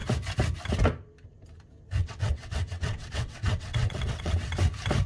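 Fresh coconut flesh being grated on a stainless steel box grater: quick, rhythmic rasping strokes, about four or five a second, with a break of about a second shortly after the start before the strokes resume.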